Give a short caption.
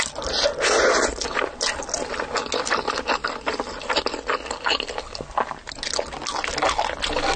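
Close-miked eating sounds: crunching bites into crispy fried chicken drumsticks and chewing, with louder bursts of crunching a few times.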